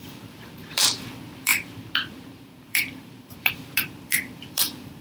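A series of about eight sharp clicks at irregular intervals, over faint room hum.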